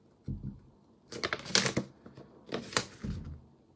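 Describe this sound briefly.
A paper pamphlet being handled: its pages rustle and flick in a few short bursts, with a couple of soft knocks in between.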